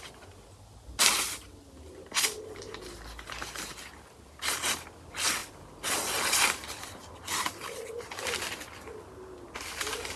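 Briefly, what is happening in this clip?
Newspaper rustling and tearing as a freshly sharpened wood chisel slices through sheets held up in the air, in many short, irregular strokes, testing whether the edge is razor sharp.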